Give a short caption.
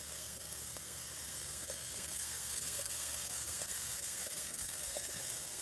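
Microwave-oven transformer, its secondary rewound for heavy current, humming steadily while it heats a soda can holding a little water.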